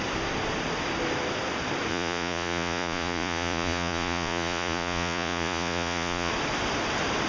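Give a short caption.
Mountain stream rushing over rocks in shallow rapids: a steady, even rush of water.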